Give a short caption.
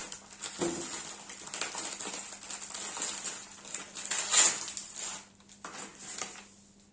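Close handling noise: paper and kit packaging rustling with scattered light clicks and taps.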